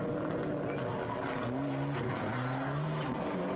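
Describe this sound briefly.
Rally cars at full race pace in quick succession, their engines revving hard and the pitch climbing and dropping with each gear change and lift off the throttle, with some tyre noise.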